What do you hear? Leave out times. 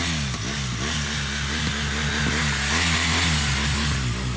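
Motorcycle engine revved up and down over and over while the rider slips the clutch to creep through a very slow, tight turn. The clutch, not the throttle, limits the power.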